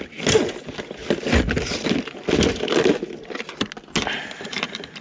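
Fishing tackle being handled close to the microphone: irregular crinkles and rustles with sharp clicks, the loudest about two and a half seconds in.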